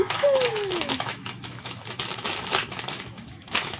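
Small polystyrene foam beads being shaken out of a plastic bag into a plastic bowl: a run of small, irregular clicks and patters. A short falling squeak comes about half a second in.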